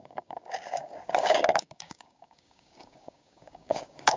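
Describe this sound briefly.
Rustling, scraping and crunching handling noise as clothing and hands rub against a body-worn camera.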